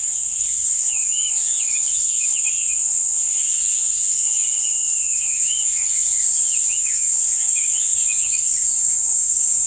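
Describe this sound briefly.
Steady, high-pitched chorus of crickets, with birds chirping and calling over it.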